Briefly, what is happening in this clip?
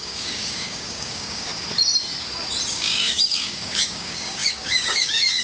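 Birds chirping and twittering in many short, quick high calls that come in clusters, over a steady thin high-pitched tone.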